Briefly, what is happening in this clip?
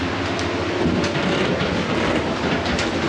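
A steady low mechanical hum.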